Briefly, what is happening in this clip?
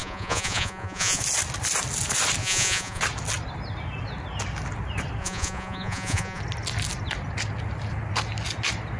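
Footsteps scuffing on a concrete tee pad during a disc golf drive's run-up and throw.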